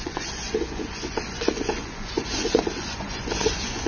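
Paper cups being shuffled across a wooden tabletop: a run of quick, irregular light taps and scrapes.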